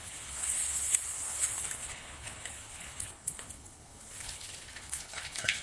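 Hot cooking oil sizzling and crackling in a wok as a kerupuk mie noodle cracker fries, with scattered small pops. The sizzle thins briefly a little past halfway.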